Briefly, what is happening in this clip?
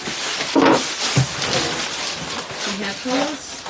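Clear plastic saree packaging crinkling and rustling as packed sarees are handled and opened, with scattered sharp crackles.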